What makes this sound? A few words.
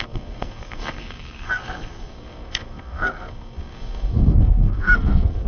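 goose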